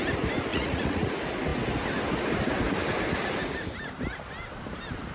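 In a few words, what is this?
surf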